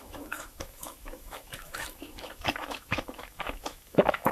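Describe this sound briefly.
Close-miked eating sounds: a person biting and chewing desserts, with frequent irregular crunchy clicks.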